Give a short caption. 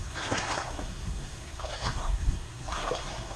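Irregular splashes and sloshing of shallow water, with rustling, as a person climbs from a dock onto a raft of foam pool noodles tied with paracord, over a low wind rumble on the microphone.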